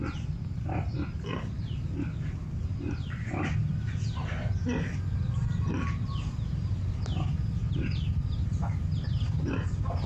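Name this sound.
animal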